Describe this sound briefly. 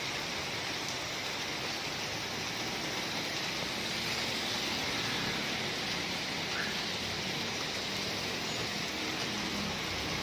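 Heavy rain pouring down steadily on a street, with vehicles driving past on the wet road.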